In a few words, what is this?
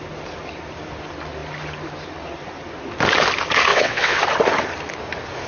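water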